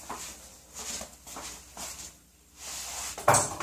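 Light clinks and rattles of a glass shelf and its small metal mounting fixture being handled, with a sharper knock about three and a half seconds in.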